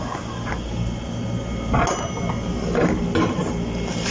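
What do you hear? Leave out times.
Objects being handled and set down on a kitchen counter.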